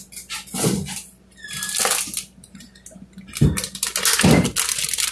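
Plastic zip-top bag crinkling and rustling as it is handled, with a few knocks and scattered clicks, busier in the last two seconds.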